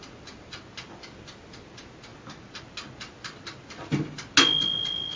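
A toaster oven's wind-up dial timer ticking fast and evenly, about five ticks a second; near the end, after a small knock, its bell dings once and rings on as it fades, the signal that the timer has run out.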